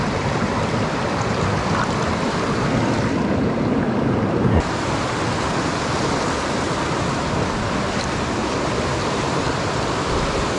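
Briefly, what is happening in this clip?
Mountain creek water rushing steadily.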